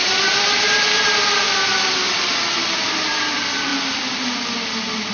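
Electric motorcycle's motor spinning the rear wheel on a stand: a whine that rises to a peak about half a second in, then falls slowly as the wheel winds down, over a steady hiss.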